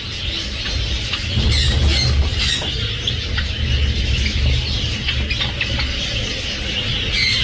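A flock of Java sparrows chirping and calling without pause, with wing flutters as birds fly between perches. A few louder calls stand out about two seconds in and again near the end.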